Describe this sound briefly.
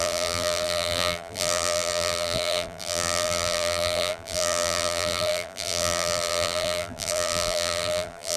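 Wood lathe running with a hand gouge cutting into a spinning wood blank: a steady hum under a rough scraping hiss.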